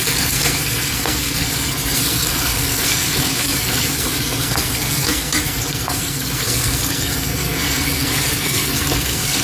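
Raw minced meat frying over browned onions and garlic in a pot, with a steady sizzle, and a few sharp knocks of a silicone spoon against the pot as it is stirred.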